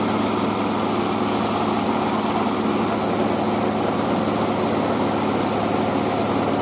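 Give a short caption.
Mobile rice-milling machine running steadily: its engine and mill drone at a constant pitch, without letting up or changing speed.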